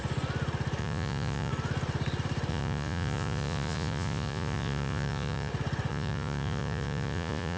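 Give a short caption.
Birds chirping over a steady low hum.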